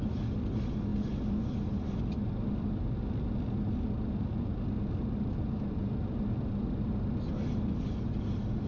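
Steady flight-deck noise of a Boeing 737-800 descending on approach: airflow over the cockpit and engine noise, with a steady low hum under it. Faint light clicks come in two stretches, near the start and near the end.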